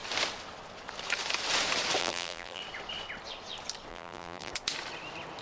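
Dry brushwood and undergrowth rustling and crackling as branches are pulled out by hand, with two sharp cracks about four and a half seconds in. Small birds chirp in the second half.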